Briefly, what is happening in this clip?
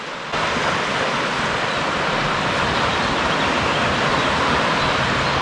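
Steady rush of ocean surf in a rocky cove, mixed with wind.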